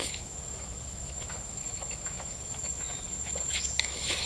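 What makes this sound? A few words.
chewing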